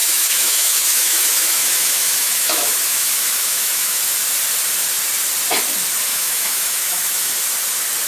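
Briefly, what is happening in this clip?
Bhutan oyster mushrooms and chilies sizzling in hot oil in a wok, with a metal spatula scraping and clicking against the pan as they are stir-fried.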